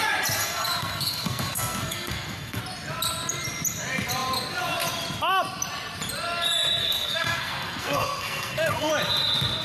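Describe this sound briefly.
Basketball bouncing on a hardwood court amid overlapping shouts and chatter from players and spectators.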